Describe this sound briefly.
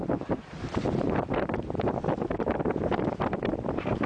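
Wind buffeting the microphone in rapid, irregular gusts, loud enough to cover everything else.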